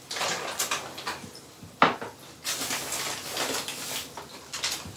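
Crinkling and rustling of a foil-lined insulated shipping bag and plastic fish bags as hands rummage inside a cardboard box, with a sharp knock about two seconds in.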